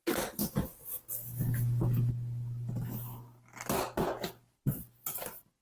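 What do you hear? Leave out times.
A plastic lid being handled and fitted onto a collapsible plastic tub.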